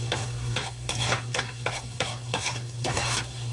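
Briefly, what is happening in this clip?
Minced garlic sizzling in melted margarine in a pan while a spatula stirs it, scraping and tapping against the pan many times. A steady low hum runs underneath.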